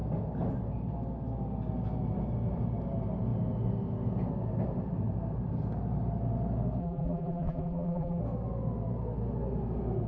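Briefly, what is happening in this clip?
Local electric train heard from inside, slowing into a station: a steady rumble of wheels and running gear, with the motor whine falling in pitch as it brakes.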